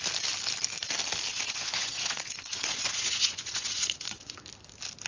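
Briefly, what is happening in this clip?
Aluminium foil crinkling steadily as it is wrapped and squeezed around a trunk form.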